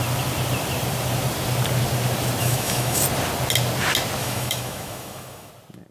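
Hasselblad X1D-50c's leaf shutter clicking through a 0.4-second exposure: two crisp clicks about half a second apart, then one more click, over a faint steady low hum. The sound fades out about a second before the end.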